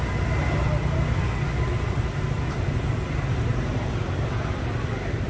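Steady low rumbling noise, uneven and flickering, with no clear event standing out.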